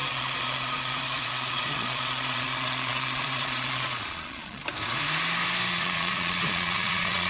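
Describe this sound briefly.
Oster countertop blender motor switching on and running steadily, puréeing fresh herbs and peppers into seasoning.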